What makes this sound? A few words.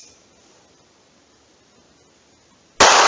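handgun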